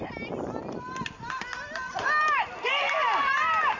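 Several voices yelling and cheering during a football play, overlapping shouts that swoop up and down in pitch and grow loudest in the second half, with scattered sharp clicks.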